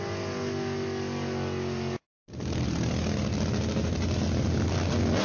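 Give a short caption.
Drag race car engines.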